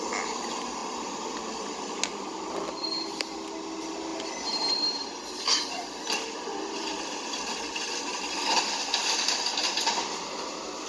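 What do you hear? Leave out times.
Automated side-loader garbage truck running on the street: a steady diesel engine noise with short high squeals and scattered clanks.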